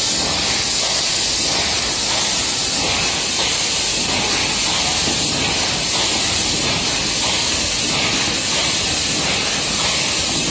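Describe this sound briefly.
Rotary sticker labeling line for oval bottles running: a steady hiss-like machine noise with a faint, evenly repeating pulse.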